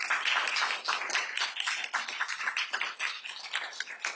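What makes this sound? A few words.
applause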